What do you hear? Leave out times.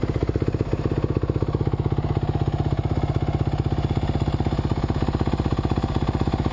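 2009 Kawasaki KX450F single-cylinder four-stroke engine idling steadily through its FMF Powerbomb header and stock silencer.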